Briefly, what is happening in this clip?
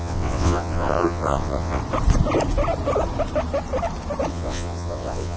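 Guinea pig at a ceramic water bowl, making a rapid run of short, small squeaks and wet smacks as it drinks, over a steady low hum.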